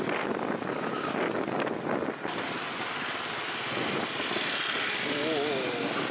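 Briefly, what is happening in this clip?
Ride noise from the back of a moving motorbike taxi in city traffic: steady engine and road noise mixed with wind on the microphone.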